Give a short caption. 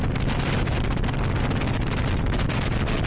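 V-twin engine of a 2007 Harley-Davidson Softail Custom running under way as the bike pulls off and rides down the road.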